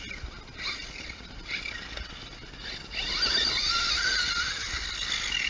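Electric RC car's motor and geared drivetrain whining, the pitch rising as it speeds up: short bursts at first, then a longer run starting a little past halfway.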